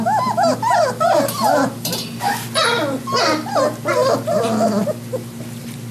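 Several three-and-a-half-week-old German shepherd puppies whimpering and squeaking: many short, high cries that rise and fall, several a second and overlapping, thinning out near the end.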